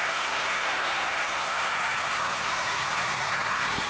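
Diesel freight locomotive approaching from a distance, its engine a steady low drone that grows a little stronger near the end.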